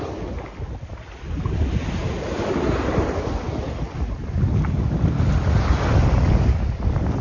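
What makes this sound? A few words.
ocean waves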